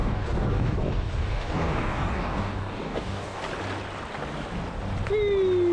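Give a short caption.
River water rushing through rapids around a paddled canoe, with wind buffeting the microphone.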